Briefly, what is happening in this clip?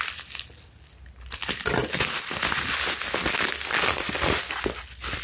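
Plastic bubble wrap crinkling and crackling as it is handled and pulled open by hand.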